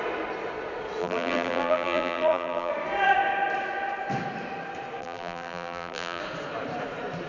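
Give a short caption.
A futsal ball being kicked and bouncing on the hard court, knocks echoing in a large sports hall.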